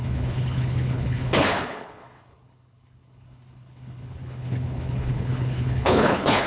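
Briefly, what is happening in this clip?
Handgun shots.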